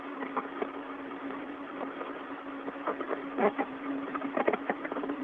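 Open space-to-ground radio channel between transmissions: a steady low hum under hiss, with scattered clicks and crackles, a few louder ones about three and a half and four and a half seconds in.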